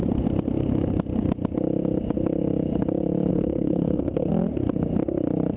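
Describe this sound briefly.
Dirt bike engine running steadily as the bike is ridden along a rough dirt trail, its note wavering slightly with the throttle, with frequent short knocks and rattles.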